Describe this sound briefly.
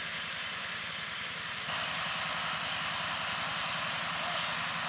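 Steady machine drone at constant speed, with a low hum underneath.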